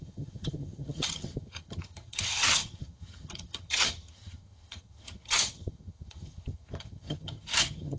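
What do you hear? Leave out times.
Cordless impact wrench driving in wheel bolts in about six short bursts.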